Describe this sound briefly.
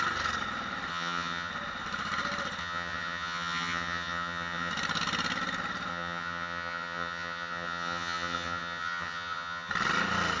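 Honda VTX 1800's big 1.8-litre V-twin engine running under way in slow traffic. Its pitch rises and falls several times as the throttle is opened and closed.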